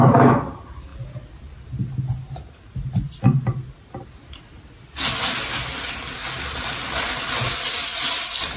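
A short loud knock right at the start and soft handling noises as a hand touches a seasoned whole fish on a platter. About five seconds in, a steady hiss sets in and continues.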